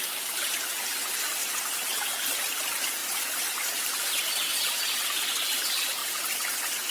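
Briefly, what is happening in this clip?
A steady, even rushing hiss like flowing water.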